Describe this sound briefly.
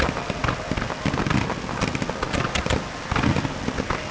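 Fireworks display firing a dense barrage: many shells and comets launching and bursting in quick succession, with crackling and overlapping bangs and no pause.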